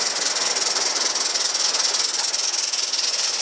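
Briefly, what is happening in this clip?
Gauge one live-steam model locomotive running past close by, giving off a steady, loud hiss of steam.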